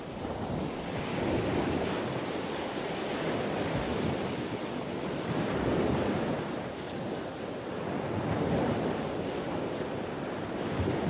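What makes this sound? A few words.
ocean waves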